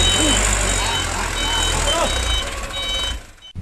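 A loaded dump truck's engine running with a deep rumble while its reversing alarm beeps again and again. The sound cuts off abruptly near the end.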